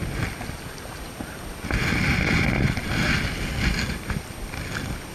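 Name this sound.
landing net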